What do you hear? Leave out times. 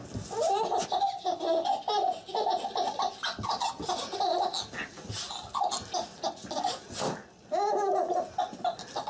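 A baby laughing hard in repeated high-pitched fits, breaking off briefly a couple of times between them.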